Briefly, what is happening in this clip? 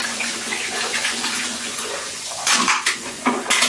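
Pepsi pouring from a can into a bathtub full of soda: a steady splashing pour.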